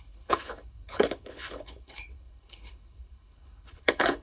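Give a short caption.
Plastic Lego minifigures being set down one by one into the compartments of a white moulded tray.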